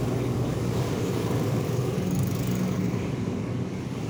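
Vehicle engine running steadily, a low, even drone.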